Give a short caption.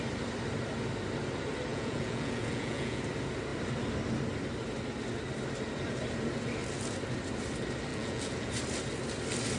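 Diesel engine of a Mercedes-Benz O500U city bus running steadily, heard from inside the bus.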